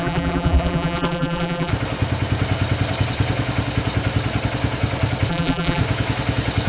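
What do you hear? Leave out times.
Hero Honda Hunk's 150 cc single-cylinder four-stroke engine idling steadily.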